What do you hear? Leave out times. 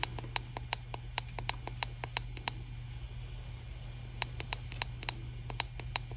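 Small tactile push buttons on a claw machine's circuit-board keypad clicking under repeated thumb presses, stepping a claw-power setting value.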